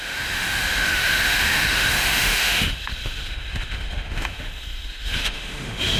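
Wind rushing over the camera microphone while descending under a parachute, with a thin steady whistle for the first three seconds, then quieter and gustier with a few faint clicks.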